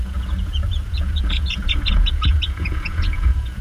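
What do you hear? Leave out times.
A brood of young chicks peeping.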